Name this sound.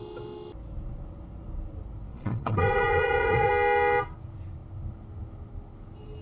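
car horn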